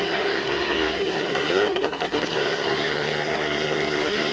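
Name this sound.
car engine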